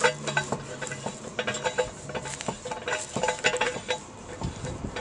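The gate of a sewer backwater valve being slid open and shut by hand, making a run of sharp clicks, knocks and scrapes with some brief metallic clinks.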